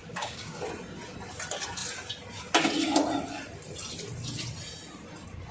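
Tap water running into a stainless steel sink while a metal pot lid is handled, with several clinks and clanks of metal. The loudest clank, about three seconds in, rings briefly.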